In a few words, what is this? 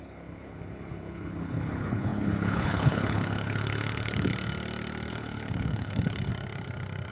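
vehicle engine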